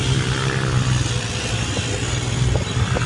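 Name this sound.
ATV engine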